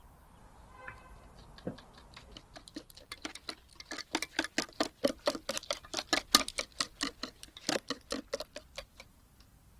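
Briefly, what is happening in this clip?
Wire whisk beating batter in a white enamel bowl: a fast, rhythmic run of clinks against the bowl, in two long bouts with a short pause between, the last strokes loudest.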